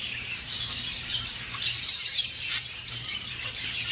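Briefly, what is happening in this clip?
A flock of budgerigars chattering and warbling without a break: a dense mix of quick high chirps, clicks and squeaky notes.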